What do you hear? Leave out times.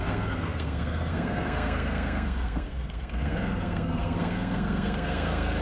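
ATV engine running steadily under load.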